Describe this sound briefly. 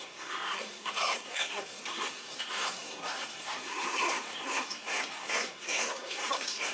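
Pug puppies squealing and yelping in many short, high cries as they play-fight.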